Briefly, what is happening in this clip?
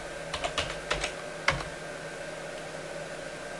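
Computer keyboard keystrokes typing a terminal command.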